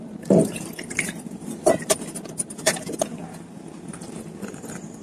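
Steel kitchen vessels being handled as masala paste is rinsed out of a mixer-grinder jar: a few light metal clicks and taps, the two sharpest about one and a half and two and a half seconds in.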